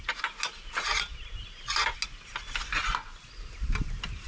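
Irregular clicks and knocks from handling a cordless circular saw and the wooden rail boards.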